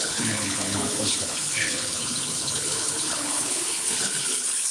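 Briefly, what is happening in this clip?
Tap water pouring steadily into a stainless steel sink bowl, swirling and draining through the strainer.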